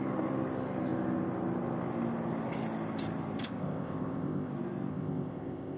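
A motor engine running steadily at an even pitch, with three short, sharp clicks close together a little under halfway through.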